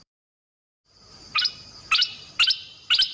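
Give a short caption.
Caged bulbul (นกดอกแตง) singing loud phrases of quick, sharp, downward-sliding notes.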